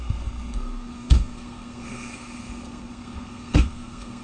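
Two sharp taps about two and a half seconds apart, as trading cards are set down on a stack on the table.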